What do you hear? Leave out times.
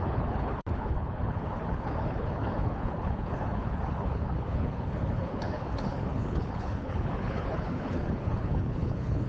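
Busy city road traffic heard from a bicycle riding in it: a steady mix of engine and tyre noise from passing cars and buses.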